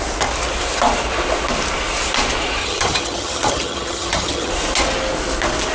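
Footsteps of a person walking at a steady pace on hard ground, about three sharp steps every two seconds.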